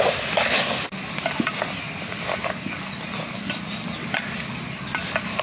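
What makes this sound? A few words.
frying food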